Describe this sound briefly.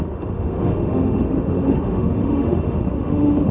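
KTM motorcycle engine running under way, its pitch rising and falling as the rider speeds up and eases off through the bends, with wind rushing over the microphone.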